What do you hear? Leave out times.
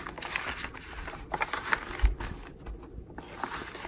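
Paper rustling and crinkling as journal pages, a tag and a translucent printed sheet are handled and turned, in soft irregular bursts with short quiet gaps.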